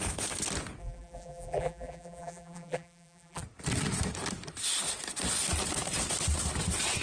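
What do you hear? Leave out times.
Paper and tissue paper rustling and crinkling in irregular handfuls, with short pauses, as envelopes and cards are handled.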